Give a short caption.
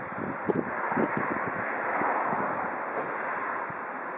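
Outdoor ambience: a steady rush of background noise.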